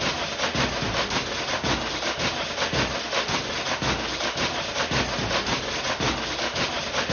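A rapid, continuous rhythm of sharp knocks, several a second, at an even level.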